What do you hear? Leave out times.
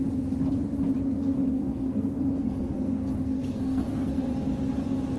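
Hyundai hydraulic excavator's diesel engine running steadily while it digs, a constant loud hum that holds the same pitch throughout.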